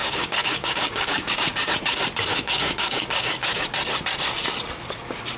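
Hand nail file rasping back and forth over a cured gel nail in quick, rhythmic strokes, smoothing the top surface in the final filing, growing quieter near the end.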